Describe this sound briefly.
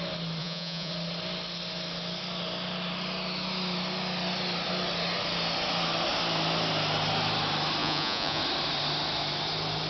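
Pro stock pulling tractor's turbocharged diesel engine running flat out under load as it drags the weight sled.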